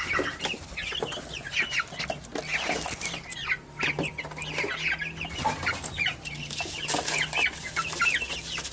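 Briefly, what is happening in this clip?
A group of chicks peeping constantly, many short high falling peeps overlapping, with scattered sharp taps among them.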